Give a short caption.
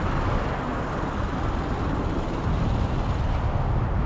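Steady road and wind rumble of a moving car on a city street, with passing traffic swelling now and then.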